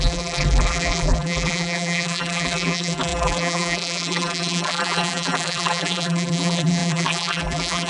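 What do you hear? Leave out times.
Water trickling and splashing beside a small fishing boat, with scattered low knocks.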